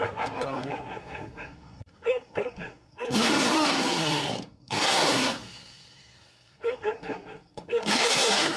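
Corded electric drill with a fake Makita sticker drilling into a wall in three short bursts, its pitch sliding down as it loads up. A dog barks in between.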